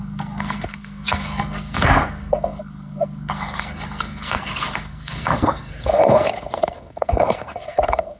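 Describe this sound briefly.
Pages of a large art book being turned and handled: paper rustling and crinkling with soft knocks, at irregular intervals. A faint low steady hum runs underneath.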